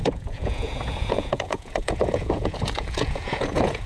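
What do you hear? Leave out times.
Handling noise on a fishing boat: scattered sharp knocks and clicks.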